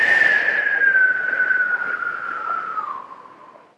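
A long, breathy whistle: one note that starts suddenly and glides slowly down in pitch for about three and a half seconds before fading out.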